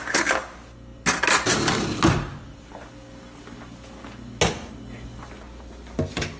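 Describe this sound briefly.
Kitchen handling noises: scattered sharp clicks and knocks as a coffee bag, jars and plates are taken from cupboard shelves.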